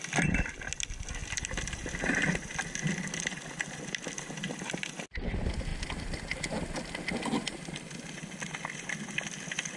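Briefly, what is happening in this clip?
Underwater ambience picked up by a camera in its housing: a steady hiss with faint steady tones, dense crackling clicks, and a few louder knocks.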